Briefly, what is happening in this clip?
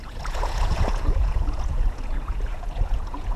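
Wind rumbling on the microphone and water lapping at a small boat.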